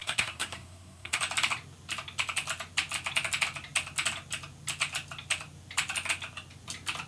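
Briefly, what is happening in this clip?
Typing on a computer keyboard in several bursts of quick keystrokes, with short pauses between them.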